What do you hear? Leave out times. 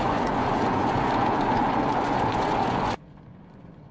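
Ford Mustang driving at speed: a steady rush of engine, tyre and wind noise.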